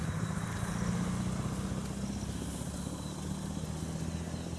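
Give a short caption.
A motor vehicle engine running, its pitch drifting slightly up and down.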